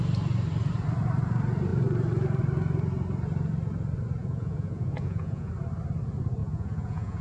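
Steady low rumble of a motor engine running.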